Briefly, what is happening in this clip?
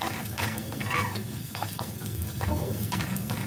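Wooden spatula scraping and tapping a metal wok while minced garlic fries in a little oil with a light sizzle.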